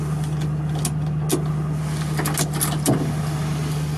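Volkswagen Transporter T3's engine idling steadily, heard from inside the cab, with a few light clicks and knocks about one, one and a half and three seconds in.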